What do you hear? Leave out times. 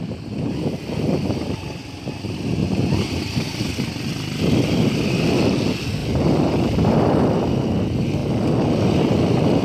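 Strong wind buffeting the microphone in gusts, over a motorcycle running along a rough road.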